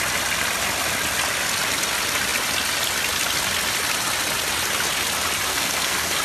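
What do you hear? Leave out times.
Heavy rain falling steadily on trees, foliage and waterlogged ground.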